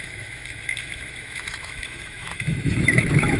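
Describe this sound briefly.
Scuba diver breathing through a regulator, heard underwater.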